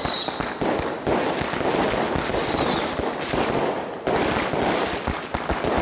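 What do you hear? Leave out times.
Dense, continuous crackling of strings of firecrackers and bursting aerial fireworks.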